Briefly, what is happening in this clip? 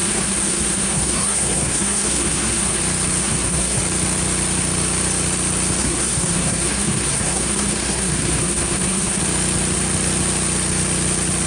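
Wood-Mizer LX150 portable band sawmill running steadily, its engine driving the band blade as it cuts along a log, with a constant high whine over the engine.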